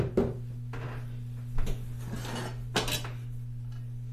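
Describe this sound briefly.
Stainless-steel skillets clanking on a glass-top electric stove as a pan is handled, lifted and set back down: a handful of separate knocks.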